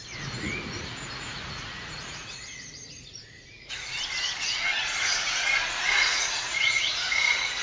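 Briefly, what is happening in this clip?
Many birds chirping and singing together, a nature soundscape of quick repeated calls.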